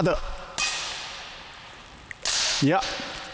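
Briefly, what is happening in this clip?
Badminton racket strings striking a shuttlecock in a rally of clears.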